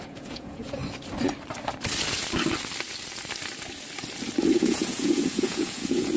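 Hot mustard oil in a metal pot bursts into a loud hiss when chopped onions and green chillies are dropped in, a little over one and a half seconds in. It keeps on as a steady sizzle, with a flat spatula stirring and scraping the onions around the pot in the last couple of seconds.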